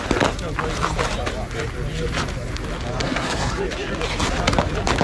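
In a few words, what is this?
crowd chatter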